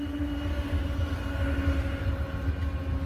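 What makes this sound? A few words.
train horn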